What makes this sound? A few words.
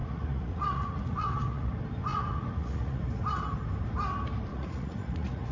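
crow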